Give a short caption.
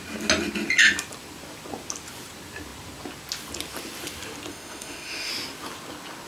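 Metal cutlery clinking and scraping on a plate as a knife and fork work through food.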